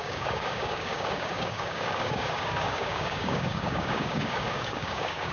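Wind buffeting the phone's microphone as a steady low rumble and rush, with pond water sloshing as a fish net is hauled in.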